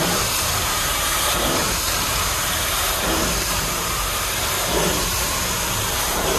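Carpet-cleaning extraction wand under truck-mounted vacuum, pulled across wool-look loop carpet: a steady loud rushing hiss of air and water being sucked up through the wand and hose.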